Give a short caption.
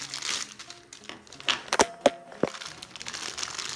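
Thin clear plastic bag crinkling as it is torn open and handled to free a coiled power cable.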